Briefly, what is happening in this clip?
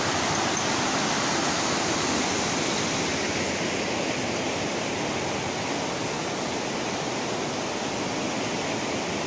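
River water rushing through barrage gates and churning below the piers.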